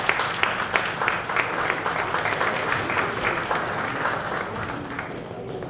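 Audience applauding: dense clapping that thins out and fades over the last second or so.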